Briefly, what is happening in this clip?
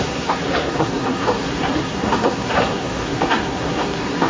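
Fisher-Price Open Top Take-Along baby swing running.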